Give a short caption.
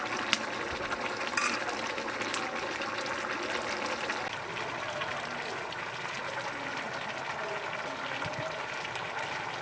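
Curry simmering and bubbling in a large metal wok with a steady hiss.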